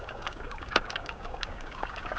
Chania, Crete, underwater near lighthouse
closer to sea - more life